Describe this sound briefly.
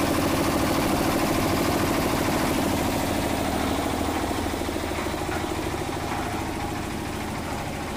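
The diesel engine of a 1.5-bag concrete mixer running steadily. The maker points to the absence of any vibration rattle or rumble from the mixer: only the engine is heard.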